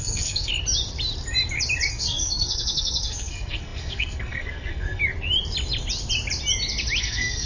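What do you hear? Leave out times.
Birds chirping and trilling in a busy chorus.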